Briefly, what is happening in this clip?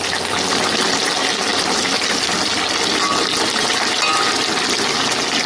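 Cauliflower and potato curry sizzling in a metal kadhai as a spatula stirs it.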